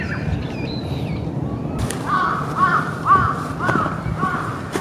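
Birds in leafy woodland: a few high chirps, then from about two seconds in a crow cawing about six times in a row, roughly twice a second, over a faint steady outdoor background.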